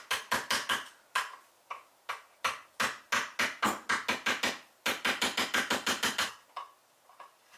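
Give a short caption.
Hand tool working a piece of wood in short scraping strokes.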